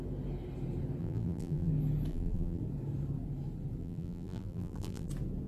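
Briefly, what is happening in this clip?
Clear plastic binder sleeve pages of trading cards being turned, giving a few light crinkles and ticks, over a steady low rumble.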